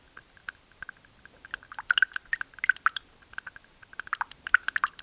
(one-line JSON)
{"title": "Privas, France - Small stream", "date": "2016-04-24 06:40:00", "description": "In an underground iron mine, a small stream makes strange noises inside the gravels.", "latitude": "44.73", "longitude": "4.58", "altitude": "292", "timezone": "Europe/Paris"}